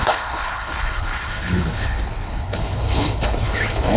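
Plastic Mopar wheel centre cap pressed into an aluminium wheel, snapping into place with one sharp click, then a fainter click a couple of seconds later, over a low steady rumble.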